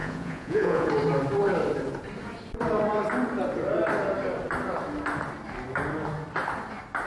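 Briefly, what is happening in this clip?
Table tennis rally.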